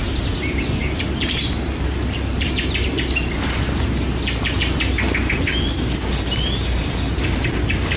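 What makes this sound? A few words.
bird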